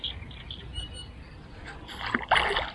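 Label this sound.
water splash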